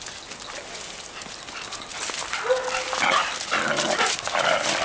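Dogs at rough play. After a quiet start there is a short, steady whine about halfway through, then a sharp yip and a run of rough, noisy vocal sounds.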